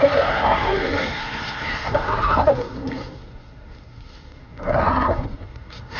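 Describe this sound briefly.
Electric RC crawler truck's motor and gears whining, the pitch wavering up and down with the throttle, as its tyres churn through shallow creek water.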